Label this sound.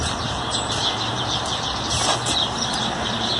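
outdoor ambience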